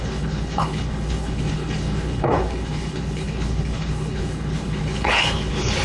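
A single sharp knock of a glass or dish set down on a hard kitchen surface about two and a half seconds in, over a steady low hum. A brief rustle follows near the end.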